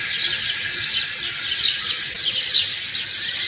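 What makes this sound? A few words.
pan, birds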